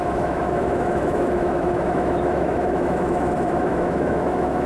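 Diesel locomotive running steadily: a constant engine drone with a low rumble and a steady hum.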